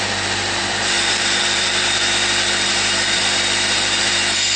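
Air compressor humming steadily while air bubbles out through a Jepond foamed-rubber aeration hose submerged in a tank of water. The hiss of air and bubbling steps up about a second in and again, louder, near the end, as the bypass valve is closed further and more air is forced through the hose.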